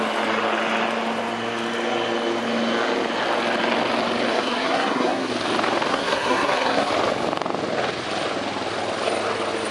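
Westland AW159 Wildcat helicopter in flight, its twin turboshaft engines and rotor giving a steady hum with rotor noise. The rotor noise swells into a broad rush around the middle as it banks away, and the hum comes back faintly near the end.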